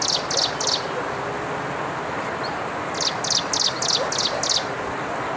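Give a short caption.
Striped prinia (Swinhoe's prinia) singing.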